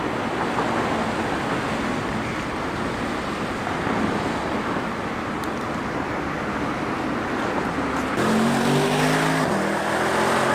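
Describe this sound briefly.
Cars driving past on a road.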